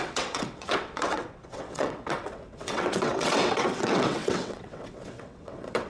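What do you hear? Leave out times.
A long white cane clattering and knocking on a wooden floor as it is dropped and groped for.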